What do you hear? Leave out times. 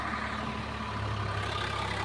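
Swaraj 742 FE tractor's three-cylinder diesel engine running steadily as the tractor backs up in a muddy field.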